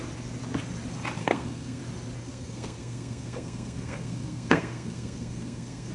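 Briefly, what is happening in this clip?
Hands handling a raw whole chicken on a foam meat tray, with plastic wrapping rustling: a few short soft rustles and taps.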